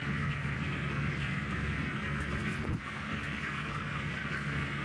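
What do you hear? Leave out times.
Steady din inside a broiler chicken shed: the massed calls of a large flock of broiler chickens over the hum of ventilation fans.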